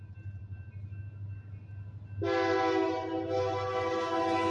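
Union Pacific diesel locomotive's multi-chime air horn starts suddenly about halfway in and is held loud to the end, over the low rumble of the approaching locomotive.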